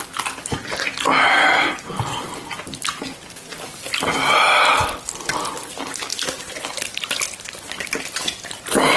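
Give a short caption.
Wet, greasy sounds of a whole roast duck being pulled and torn apart by hand, close to the microphone, with chewing and mouth sounds.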